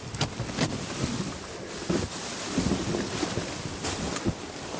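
Large plastic trash bags rustling and crinkling as they are pushed and handled, with sharp crackles now and then.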